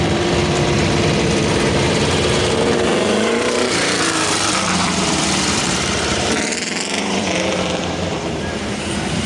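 Cars driving past one after another with their engines running. A small open-wheel race car passes about three and a half seconds in, its engine note sweeping as it goes by, and another engine note sweeps past a few seconds later.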